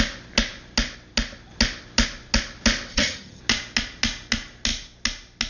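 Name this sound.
tapping pin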